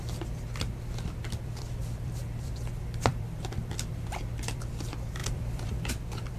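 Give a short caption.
Trading cards being flipped through by hand: scattered light clicks and taps as cards slip off the stack and are laid down, over a steady low hum.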